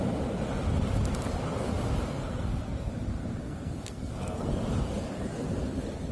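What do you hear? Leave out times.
Wind buffeting the microphone over waves washing onto a shingle beach, a steady rushing noise with a deep rumble, broken by a few small clicks.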